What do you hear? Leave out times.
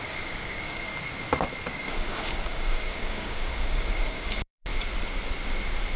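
Outdoor ambience carried by a steady high-pitched insect drone, with a few sharp clicks and taps from knife work on jackfruit.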